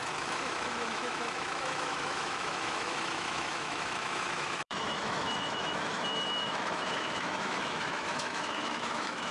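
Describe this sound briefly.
Outdoor vehicle noise: heavy vehicle engines running, with voices in the background.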